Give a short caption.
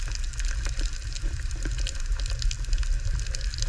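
Underwater sound picked up by a GoPro inside its waterproof housing: a steady, muffled low rumble of water moving around the camera, with a constant fine crackling of small clicks.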